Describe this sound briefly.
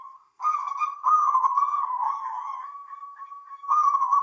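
Zebra dove (perkutut) cooing.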